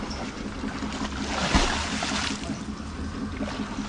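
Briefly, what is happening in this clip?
Men wading through chest-deep muddy water, sloshing.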